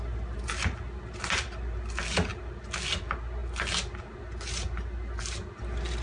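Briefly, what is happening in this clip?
Kitchen knife chopping vegetables (cabbage, spinach, apple) on a plastic cutting board: irregular sharp knocks of the blade striking the board, over a steady low hum.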